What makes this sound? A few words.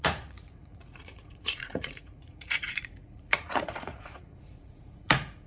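food preparation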